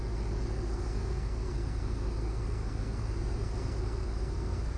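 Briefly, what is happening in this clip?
Piper PA-38 Tomahawk's four-cylinder Lycoming engine and propeller droning steadily in flight, as heard inside the cabin.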